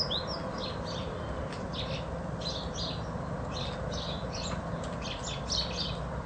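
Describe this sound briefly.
Small birds chirping in many short, rapid calls throughout, over a steady low background rumble.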